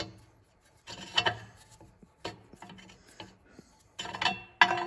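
Threaded steel bushing being screwed by hand into a Thunderbird upper control arm: short bursts of metal-on-metal scraping and clicking as the threads are turned a bit at a time. The bushing is stiff to turn by hand and, he thinks, wants to go in crooked.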